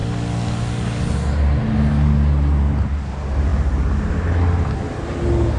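A motor vehicle's engine running close by, a low hum that shifts in pitch as it changes speed.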